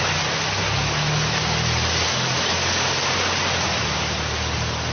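1980 Casablanca Victorian ceiling fan running, a steady rush of air from its spinning blades over a low motor hum.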